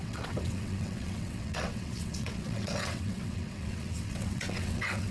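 A fork scraping and clicking against a clear plastic salad container as salad is picked up and eaten, in a few separate light clicks over a steady low hum.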